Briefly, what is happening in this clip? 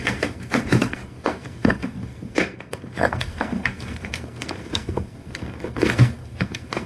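Plastic parts of a Dyson V6 handheld vacuum clicking and knocking as its clear dust bin and cyclone are handled and pulled apart by hand. Many irregular, sharp clicks throughout.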